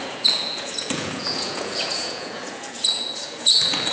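Basketball game play: sneakers squeaking sharply on the court several times, with a few thuds of the ball bouncing, over crowd chatter in the gym.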